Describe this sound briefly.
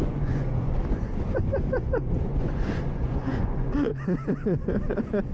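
Wind and road noise while riding a Zero SR/F electric motorcycle, with only a low steady hum underneath and no engine sound.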